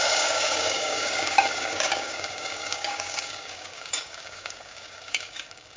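Dal and its liquid poured from a container into a metal pot of water, a splashing pour that tails off over a few seconds, with a few light clicks.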